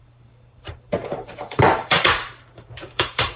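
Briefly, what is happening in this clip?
Plastic DVD keep case being opened by hand: a string of sharp plastic clicks and knocks, several close together, as the case is unlatched and the disc is unclipped from its hub.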